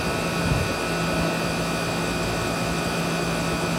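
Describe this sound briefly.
Outdoor condensing unit of a central air conditioner running steadily: a constant hum from the compressor and condenser fan, with several steady tones.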